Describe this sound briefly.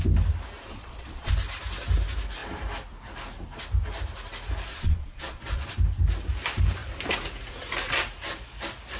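Paintbrush bristles scrubbing finish onto a wooden door in short repeated strokes, with dull low bumps in between.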